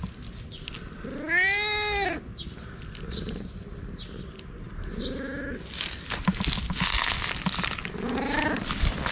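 Long-haired tabby cat meowing three times: a longer call that rises and falls about one and a half seconds in, then two shorter meows, the last falling in pitch. Scattered rustling and sharp clicks sound between the calls.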